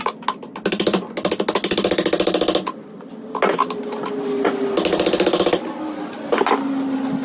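A wood chisel scraping and chattering along the rough cut edge of a particleboard cabinet side, in two quick rattling runs, with a few single sharp knocks between them.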